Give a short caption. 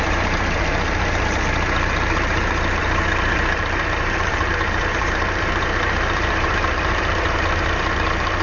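Scania 124G 470 tank lorry's inline six-cylinder diesel idling steadily, heard close up in the open engine bay.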